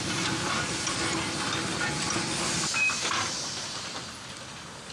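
Lancashire & Yorkshire Railway 'Pug' 0-4-0 saddle-tank steam locomotive moving slowly with a wagon: steady steam hiss with scattered light clicks and clanks, and a brief high squeak about three seconds in. After that the hiss carries on quieter and steadier.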